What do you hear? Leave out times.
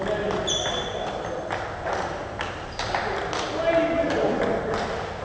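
Table tennis ball clicking off paddles and the table in rallies, in sharp irregular knocks, with people talking throughout.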